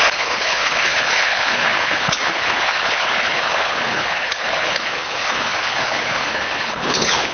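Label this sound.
sizzling pan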